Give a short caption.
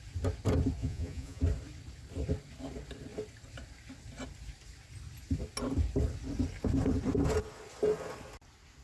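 Metal-on-metal clicking and scraping from a T-handle wrench and fingers turning the adjuster nut on a Honda motorbike's rear drum-brake rod.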